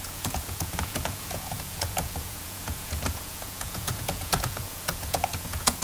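Computer keyboard typing: a run of irregular key clicks over a faint steady low hum.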